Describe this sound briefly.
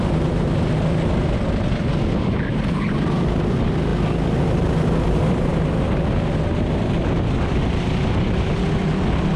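Race kart engine running hard and continuously, its pitch rising and falling again and again as it accelerates and backs off, over a steady rush of noise.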